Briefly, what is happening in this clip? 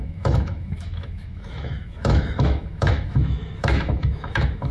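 Irregular clicks and knocks of plastic and metal parts being handled on a dismantled Stanley garage door opener, as its control board is worked loose.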